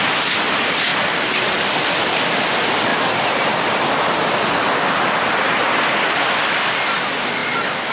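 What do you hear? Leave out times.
Ocean surf breaking on a sandy beach.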